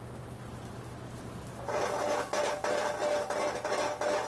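Steel sauté pan shaken over a gas burner to toss pasta in hot oil: after a steady sizzle, the pan clatters and scrapes against the range's metal grate from about two seconds in, with a ringing metallic tone, for nearly three seconds.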